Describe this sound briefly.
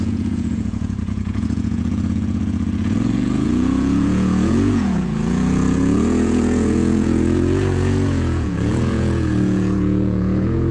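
Polaris RZR Turbo side-by-side engine running under load while driven off-road, its pitch climbing and falling again and again as the throttle is opened and eased off.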